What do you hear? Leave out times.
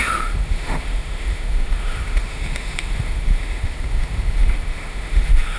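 Footsteps of a person walking slowly through leafy forest undergrowth, with plants swishing against legs and gear and dull thumps of the steps.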